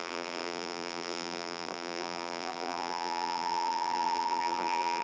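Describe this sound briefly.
Steady high-pitched drone of a forest insect chorus.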